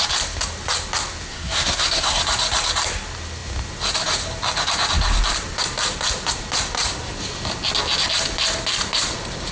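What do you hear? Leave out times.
A fingernail being filed with a nail file: gritty back-and-forth rasping, sometimes a steady rub and sometimes quick runs of short strokes, broken by brief pauses.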